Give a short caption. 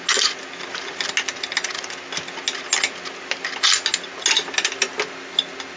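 Irregular small clicks and taps of hands handling and pressing together a 3D-printed plastic mount and aluminium extrusion frame parts, over a faint steady hum.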